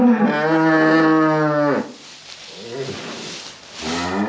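Holstein cow in labour mooing while her calf is pulled: one long call that holds its pitch and then drops away about two seconds in, and a second call rising in near the end.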